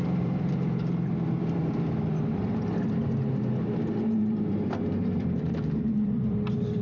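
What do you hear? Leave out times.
Porsche 928's V8 engine running at low, steady revs as the car rolls slowly, heard from inside the cabin.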